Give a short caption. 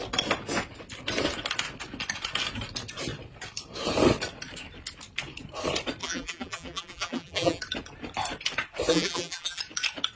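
Close-miked eating sounds of two people: noodles slurped and braised meat chewed with wet smacking.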